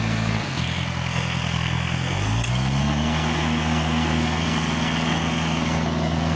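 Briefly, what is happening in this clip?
Diesel engine of a Schwing Stetter SLM 2200 self-loading concrete mixer revving up and dropping back several times as the machine works its loading shovel.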